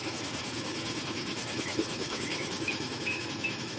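Colored pencil scratching back and forth on sketchbook paper in quick, even strokes as an area is filled in with colour.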